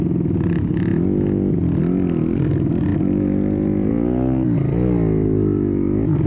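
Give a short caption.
Trail motorcycle engine running under throttle as it is ridden.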